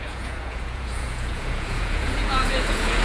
Kuaiji Road, Shanghai - In the Street
Walking in the small streets, Binaural recordings, Zoom H6+ Soundman OKM II
Shanghai, China